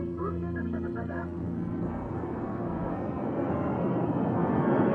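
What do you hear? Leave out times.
Jet airliner engine noise.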